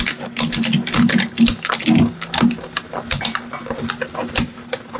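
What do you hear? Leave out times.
Industrial shredder running with a steady motor hum while its cutter blades catch and scrape at two pairs of SkyMaster binoculars, giving irregular flurries of sharp cracks and clicks as the binocular bodies resist being pulled in.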